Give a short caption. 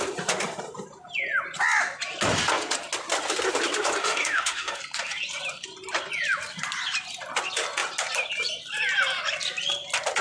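House crows calling now and then while they feed, with many sharp taps of beaks pecking grain from a plastic bowl and the concrete.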